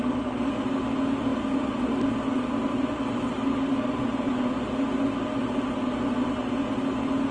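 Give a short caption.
Lampworking torch burning steadily, a constant loud rushing hum with a low steady tone.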